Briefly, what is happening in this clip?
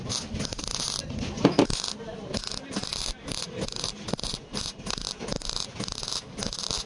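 MIG welder crackling as it lays short stitch welds along a sheet-metal car door seam, the arc starting and stopping in quick bursts with brief gaps between.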